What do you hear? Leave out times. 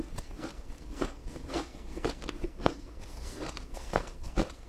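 Shaved ice crunching as it is chewed, a rapid run of crisp crunches, mixed with a metal spoon scooping and scraping through the ice in the bowl.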